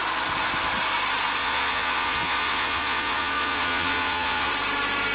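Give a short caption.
Tracked skid steer's engine running.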